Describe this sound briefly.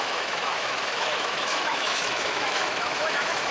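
Wheel loader and forklift engines running steadily while the bales are handled.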